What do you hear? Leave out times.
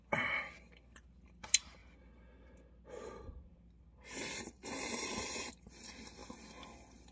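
Instant cup ramyeon noodles being slurped and chewed with chopsticks.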